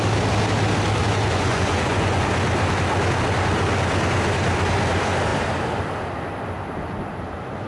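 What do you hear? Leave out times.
Shinkansen bullet trains, E5 series among them, passing at high speed.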